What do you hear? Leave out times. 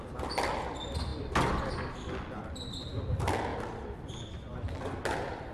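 A squash rally.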